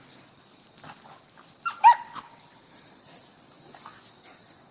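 Two pit bull–type dogs wrestling in play, with faint scuffling and one short, high-pitched yelp about two seconds in.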